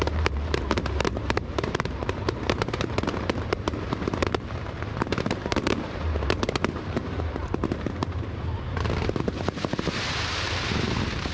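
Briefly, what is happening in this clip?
Fireworks display firing continuously: a dense run of bangs and crackles.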